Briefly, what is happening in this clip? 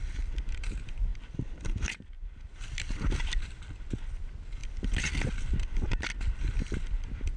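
Heard from a camera on a dog's back: the dog's feet thumping and crunching through snow in an uneven gait, with dry corn stalks and leaves crackling and scraping against the camera as the dog pushes through standing corn.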